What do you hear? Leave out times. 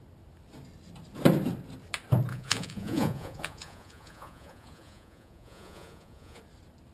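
Clicks and knocks from a ratchet strap and its hardware being worked under a pickup, holding up a fuel tank that is about to be lowered.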